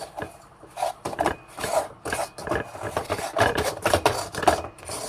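Wooden spatula scraping and rasping through crumbly, freshly crystallized osmanthus sugar against a stainless steel pan, in quick, irregular strokes. The dry, gritty scrape is the sign that the boiled syrup has turned sandy, seizing into granules like granulated sugar.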